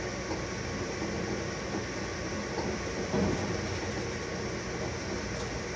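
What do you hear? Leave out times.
Inside the cab of an FS E652 electric locomotive under way: a steady running rumble of wheels on rail.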